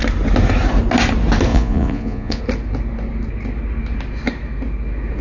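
Clicks and knocks from handling an opened laptop's plastic and metal chassis, with a pair of sharp knocks about a second in and another just after. Then faint small ticks of a precision screwdriver driving screws into the motherboard.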